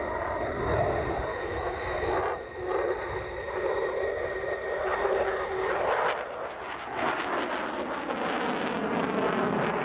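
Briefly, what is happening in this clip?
Jet roar from a Sukhoi Su-37 fighter's twin afterburning turbofan engines as it manoeuvres overhead.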